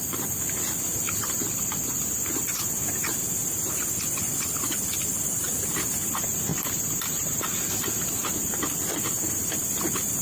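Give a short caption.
Steady high-pitched chirring of insects.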